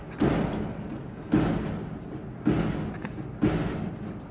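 Gas pump nozzle squeezed again and again to top off a full tank: each time fuel gushes briefly into the filler neck and the nozzle's automatic shutoff clunks it off, five times, about once a second.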